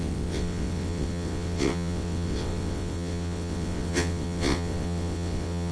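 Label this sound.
clicks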